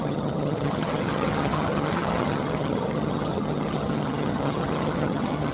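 Steady waterside ambience: an even rushing noise of moving water, with no distinct events.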